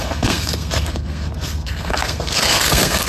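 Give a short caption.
Granular fertilizer being shaken out of its container onto the potting soil in a plant pot: a few separate taps.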